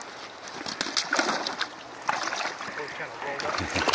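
Water sloshing and splashing around legs wading through a shallow river, with scattered small knocks and cracks.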